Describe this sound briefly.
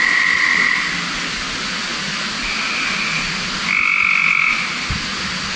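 Frogs calling at night.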